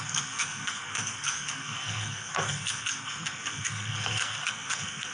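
Chef's knife finely chopping garlic on a cutting board: quick, slightly uneven taps of the blade against the board, about three or four a second, with one louder knock about two and a half seconds in.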